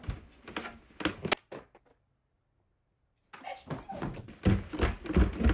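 Thumps and knocks of a person moving on a wooden staircase: a few sharp knocks in the first second and a half, a silent pause, then a quicker run of thumps from about three and a half seconds in.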